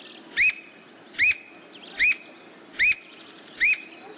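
Squirrel cuckoo calling a steady series of five loud whistled notes, about one every 0.8 seconds, each note rising and then dropping slightly in pitch.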